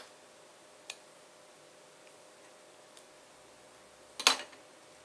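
Small handling sounds of paper backing being peeled off the adhesive of a card-making wobble spring: a couple of faint clicks, then one short, sharp crinkle about four seconds in.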